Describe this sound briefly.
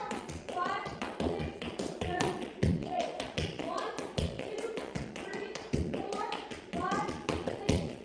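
Tap shoes on a hard studio floor dancing a repeated tap step of paradiddles and dig, bank, heel, step, heel combinations.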